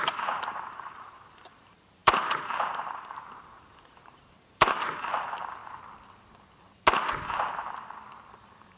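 Four shots from an unsuppressed CMMG Guard (MkG-45) .45 ACP carbine with a 16-inch barrel, fired about two and a half seconds apart. Each sharp report rings out and fades over about two seconds. The rounds stay subsonic out of the 16-inch barrel.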